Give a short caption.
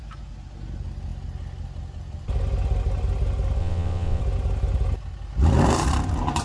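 Jaguar F-Pace SVR's supercharged 5.0-litre V8 exhaust on a cold start.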